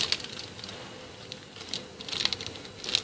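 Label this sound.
piping bag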